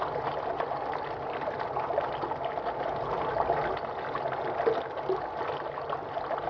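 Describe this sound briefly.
Water running in a steady stream, a continuous splashing rush with fine crackle and no change in level.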